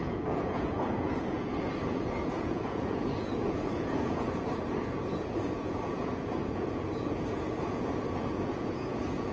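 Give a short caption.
R62 subway train pulling into a station and braking to a stop.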